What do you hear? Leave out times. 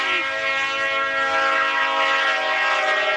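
Diesel locomotive's multi-chime air horn held in one long, steady blast, a chord of several tones.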